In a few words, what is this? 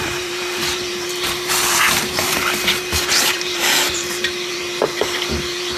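vacuum cleaner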